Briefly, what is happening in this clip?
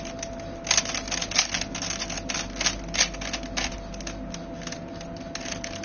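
Plastic stickerless 3x3 Rubik's cube being turned by hand: quick clicks and clacks as the layers turn and snap into line, in fast flurries with a couple of short pauses.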